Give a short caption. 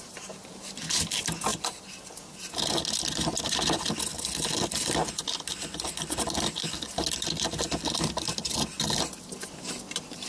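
Clicks, taps and rattles of a Nespresso CitiZ coffee machine's plastic housing and internal parts being handled and fitted back together, with tools set down on the workbench. The clicking comes in spells with short quiet gaps.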